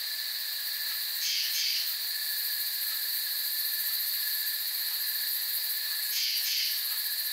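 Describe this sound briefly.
Night insect chorus: a steady high-pitched drone.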